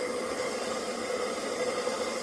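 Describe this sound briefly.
Home-made waste-oil burner running steadily.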